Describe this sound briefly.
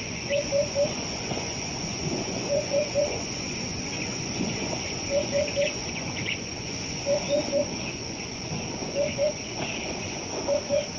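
Steady high-pitched insect drone.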